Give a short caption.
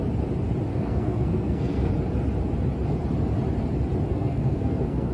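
Steady low rumble of running escalators in an Underground station, even throughout with no distinct knocks or tones.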